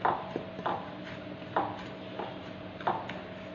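Wooden spoon stirring dry flour in a ceramic bowl, scraping and knocking against the bowl in short strokes roughly once a second.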